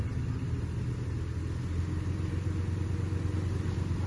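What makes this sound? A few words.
diesel engine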